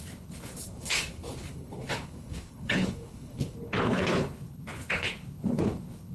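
Wooden storage boxes being handled: a string of separate knocks and clunks, the loudest two close together a little over three and a half seconds in.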